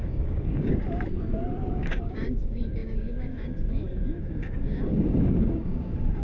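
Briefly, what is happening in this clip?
Wind rushing and buffeting over a selfie-stick action camera's microphone in tandem paragliding flight, with a woman's voice talking over it.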